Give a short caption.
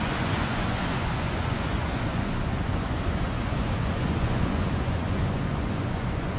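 Wind buffeting the microphone over the steady rush of rough, swirling sea water.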